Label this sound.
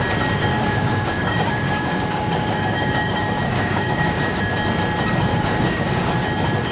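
electric locomotive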